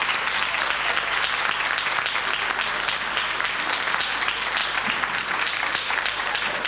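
Audience applauding: steady, sustained clapping from many hands.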